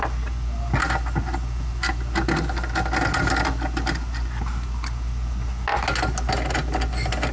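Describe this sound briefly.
Screwdriver backing out T30 Torx screws from a car amplifier's metal mounting bracket: irregular light metallic clicks and ticks, with a few sharper knocks, over a steady low hum.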